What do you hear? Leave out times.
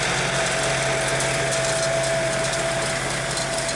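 Massey Ferguson 4345 tractor's diesel engine running steadily under load while it pulls and drives a Vicon Haybob 300 rowing grass, with a thin steady whine over the engine.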